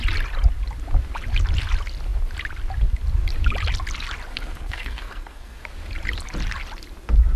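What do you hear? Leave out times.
Canoe paddling: the paddle dips and pulls through the creek water in repeated splashy strokes.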